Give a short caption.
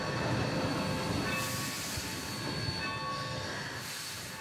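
Steam locomotive and its passenger train rolling around a curve, the wheel flanges squealing in several high tones that come and go over steady running noise and occasional rushes of hiss.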